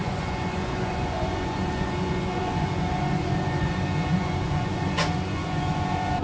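Steady low rumble and hum of a diesel railcar heard from inside the train, with a few steady tones riding over it. A single sharp click comes a little over halfway through, and the higher hiss drops away near the end.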